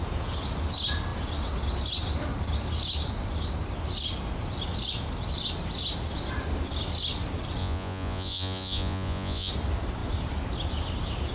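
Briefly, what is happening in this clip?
Outdoor summer ambience.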